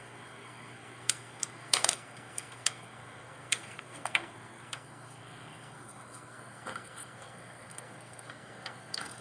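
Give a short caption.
Light metallic clicks and taps at irregular intervals, a dozen or more, from tools and parts being handled on an air-conditioner condenser unit, over a faint steady hum.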